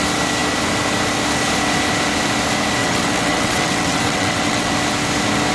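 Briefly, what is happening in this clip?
Snow-blowing machine running steadily, pushing snow out through a wide hose and nozzle: a constant machine hum with a high steady whine over a rushing hiss.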